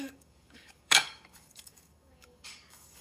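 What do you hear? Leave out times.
Sliced onions scooped by hand off a wooden cutting board and dropped into a dry frying pan, with a few scattered knocks and taps.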